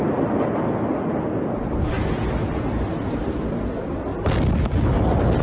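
Loud continuous rumbling of a massive ammonium nitrate explosion, with a sharp bang about four seconds in as the blast wave reaches the microphone, followed by a heavier low rumble.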